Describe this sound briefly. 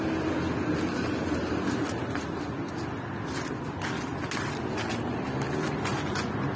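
Street traffic.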